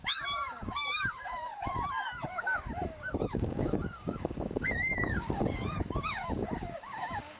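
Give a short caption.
A litter of husky puppies whimpering and squealing together, many short, high-pitched whines rising and falling over one another.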